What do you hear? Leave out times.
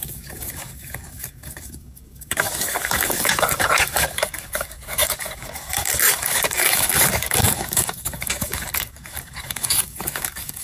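Plastic wrappers of Zuru 5 Surprise Toy Mini Brands blind bags crinkling and tearing as they are unwrapped by hand.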